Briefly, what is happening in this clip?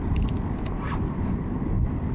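Steady low rumbling noise of wind and water around the kayak, with scattered sharp clicks and ticks from the spinning reel and rod while a big barracuda pulls on the line.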